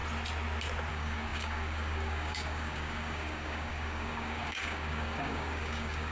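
Sparse sharp clicks and taps of mussel shells and shrimp being pried apart and handled by hand over plates, a few scattered hits with the loudest one about three-quarters through, over a steady low hum.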